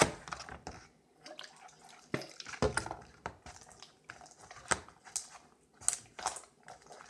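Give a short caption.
Hands kneading and stretching sticky glue slime in a plastic bowl: irregular wet squelches, pops and clicks.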